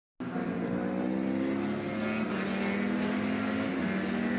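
Endurance racing superbike engines running at high revs, cutting in suddenly with a steady, high note that dips briefly and recovers about four seconds in.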